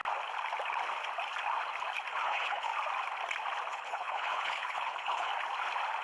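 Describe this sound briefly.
Water rushing and splashing along a kayak's hull as it is paddled through choppy sea.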